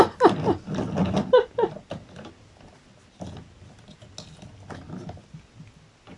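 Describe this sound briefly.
Hand-cranked plastic yarn ball winder being turned, its gears clicking rapidly.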